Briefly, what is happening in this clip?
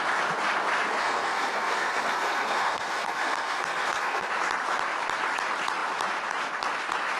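A roomful of people applauding.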